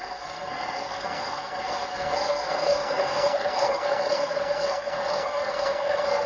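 An ice auger boring a hole through the ice nearby: a loud, steady mechanical running sound with a constant drone, starting abruptly.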